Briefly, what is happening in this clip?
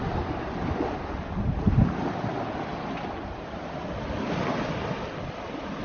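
Wind buffeting the microphone and water rushing along the hull of a sailboat under sail, a steady wash.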